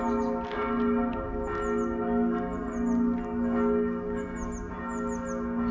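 Church bells pealing, several bells ringing together with a new stroke every second or so and long overlapping hum. A small songbird repeats quick, high descending chirps over them.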